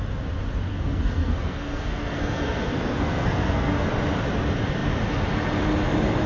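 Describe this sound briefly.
City street traffic: a steady rumble of engines and tyres.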